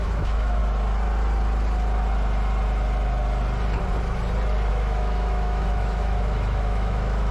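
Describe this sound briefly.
Small gasoline engine of a ride-on lawn roller running steadily under load as the roller is driven.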